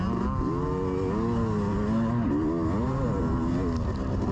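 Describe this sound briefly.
1986 Honda CR500's two-stroke single-cylinder engine under hard riding, its pitch rising and falling again and again as the throttle is opened and shut.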